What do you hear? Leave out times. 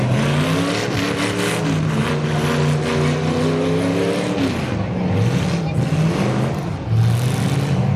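Several demolition derby cars' engines revving hard over and over, their pitch repeatedly climbing and dropping as the drivers gun them in the mud, with a few sharp bangs between.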